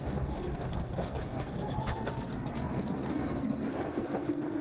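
Tram running along its rails, heard from inside the car: a steady rumble of wheels and running gear over the track, with a couple of sharp clicks about two seconds in and a faint rising whine.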